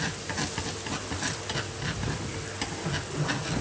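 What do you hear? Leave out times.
Minced lemongrass and chili sizzling in annatto oil in a nonstick frying pan, stirred with a wooden spatula that scrapes and taps against the pan many times.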